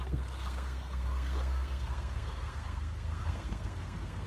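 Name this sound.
waterfowl flock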